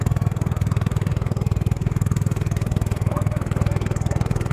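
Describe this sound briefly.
The motor of a long wooden river boat running steadily under way, a constant drone mixed with water and wind noise.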